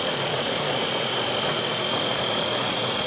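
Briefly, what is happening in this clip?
Ninja food chopper's motor running steadily, its blade whirring through a pea, garlic and olive-oil dip as it purees. A steady motor whine creeps slightly higher in pitch.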